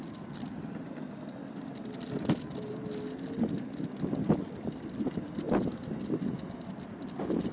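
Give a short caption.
Small wheels of electric scooters rolling over concrete paving slabs at riding speed: a continuous rough rumble, with a sharp knock here and there as the wheels cross joints and bumps.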